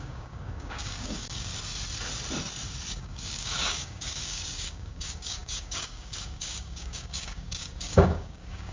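Aerosol can of oven cleaner spraying foam onto a hot chrome motorcycle exhaust pipe: a long continuous hiss starting about half a second in, then a run of short spurts. A single thump near the end.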